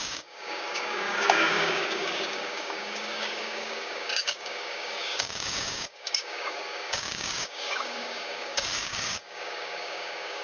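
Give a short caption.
MIG welder welding a steel box-section frame.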